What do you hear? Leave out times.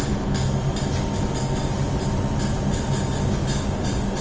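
Steady low mechanical hum, with many light clicks and taps of a chef's knife on a plastic cutting board as raw fish fillet is sliced into pieces.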